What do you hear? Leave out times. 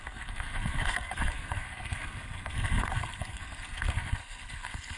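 Specialized Enduro Expert full-suspension mountain bike descending a dirt and gravel trail at speed: tyre rumble and wind on the microphone, with sharp knocks and rattles from the bike over bumps, several of them loud.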